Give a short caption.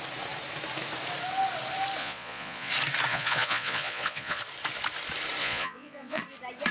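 Sliced onions frying in hot oil in a large metal cooking pot.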